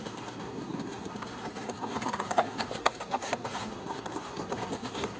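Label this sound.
scissors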